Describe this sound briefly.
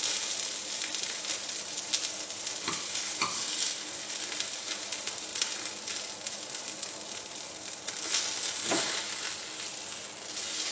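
White fish fillets sizzling steadily in hot oil in a frying pan as they finish cooking, with a few sharp knocks along the way.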